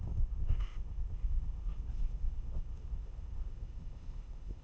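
Loud, steady low rumble of wind buffeting the microphone, with no engine note in it.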